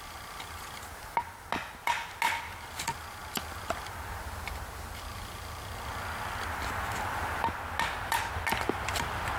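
Large knife chopping down into a small stick of kindling on a wooden stump, splitting it: two quick runs of sharp wooden chops, about half a dozen each, a few seconds apart.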